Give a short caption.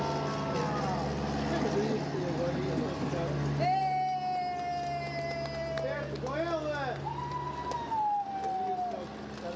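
Steady low engine drone of a plane overhead.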